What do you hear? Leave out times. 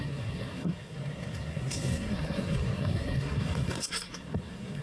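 Small cooking sounds from a miniature kitchen set: egg cooking in a tiny pan, a wooden spatula scraping, and light clicks and clinks of little dishes, utensils and a steel pot lid.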